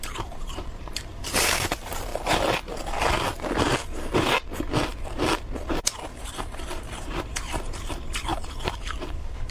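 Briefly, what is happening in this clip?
Freezer frost being bitten and chewed: a dense run of soft, crackly crunching.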